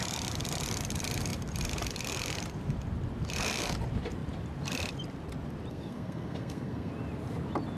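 Rope halyard rasping through pulley blocks as a gaff mainsail is hauled up by hand: one long pull followed by two short ones, then a pause, with one sharp tick near the end. A steady low rumble of wind on the microphone runs underneath.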